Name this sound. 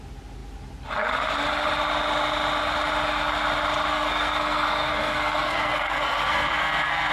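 electric motor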